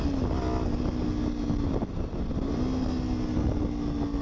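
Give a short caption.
Kawasaki Ninja sport bike engine pulling through the gears on the road.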